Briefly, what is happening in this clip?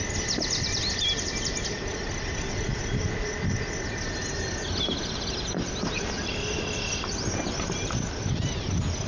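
Rubber wellington boots being pulled on, with soft rustles and a few light knocks, while small birds chirp in quick high trills.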